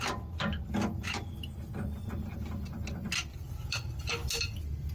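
Irregular sharp metallic clicks and ticks as a pick rocks the worn spider gears in an open rear differential, the gears clacking through their excess play. The loudest clicks come near the end. A steady low hum runs underneath.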